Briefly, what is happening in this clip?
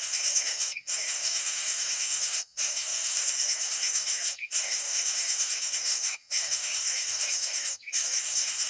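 Insects droning in a loud, high, hissing buzz.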